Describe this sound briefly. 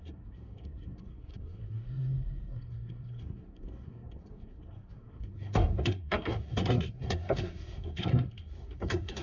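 Handling noise from taped-together hydraulic steering hoses being fed by hand through a hole in a boat's deck.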